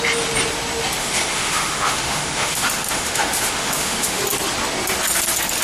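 Large black dog panting softly while being handled, with faint scattered clicks as it shifts its feet on the hard floor.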